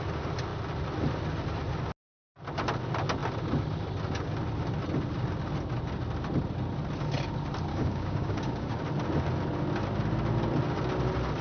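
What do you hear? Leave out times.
Hard rain hitting a car, heard from inside the cabin as a dense, steady hiss, with a steady low rumble from the moving car underneath.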